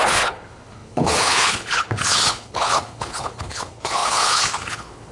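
Trowel scraping wet Backstop NT texture coating across wall sheathing, in a series of rough strokes about half a second to a second long, with short gaps between them.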